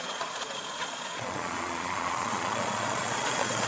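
Steady hiss and running noise of a small coal-fired live-steam garden-railway locomotive passing with its goods train. About one and a half seconds in, a steady low hum joins it and the sound grows slightly louder.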